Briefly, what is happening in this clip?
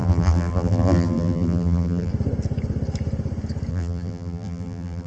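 An engine running with a rapid, even low throb.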